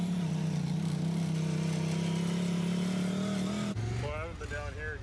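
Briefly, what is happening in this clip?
Honda Talon 1000R side-by-side's engine heard from the cockpit while driving off-road, its pitch rising and falling with the throttle.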